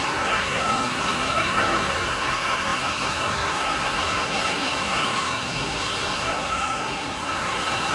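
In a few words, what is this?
hair clipper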